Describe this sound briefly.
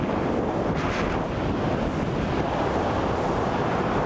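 Freefall wind blasting over an action camera's microphone during a tandem skydive: a loud, steady rush of wind noise.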